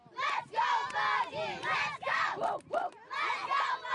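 A group of children chanting a cheer in unison, shouted in short rhythmic bursts about twice a second, with clapping.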